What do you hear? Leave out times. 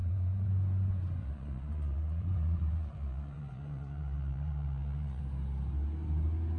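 Heavy diesel engine of a wheel loader running close by.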